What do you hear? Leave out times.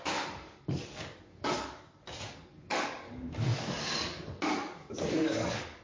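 Sandpaper rubbed by hand across a painted drywall patch.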